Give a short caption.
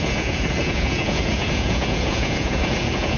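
Freight train of open gondola wagons rolling past at speed. The wheels clatter rapidly and without a break over the rail joints.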